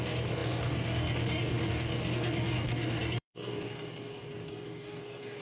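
Steady mechanical hum of a kitchen fan motor with a strong low drone. It drops out for an instant about three and a half seconds in, then carries on quieter with a faint steady high note.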